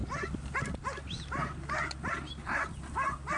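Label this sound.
dog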